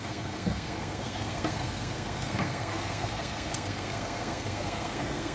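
Breadcrumb-coated hara bhara kebabs deep-frying in hot oil: a steady sizzle with a few faint crackles.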